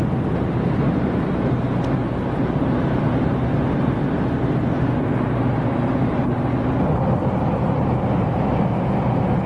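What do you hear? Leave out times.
Steady engine drone and road noise heard inside the cabin of a moving car, with a constant low hum.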